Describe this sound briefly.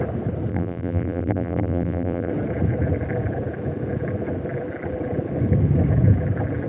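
Steady road rumble from riding along a street, with wind noise on the microphone and faint scattered ticks.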